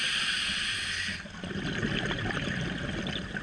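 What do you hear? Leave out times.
Scuba diver breathing through an open-circuit regulator underwater: each inhale is a hiss through the demand valve, each exhale a low bubbling rumble of escaping air.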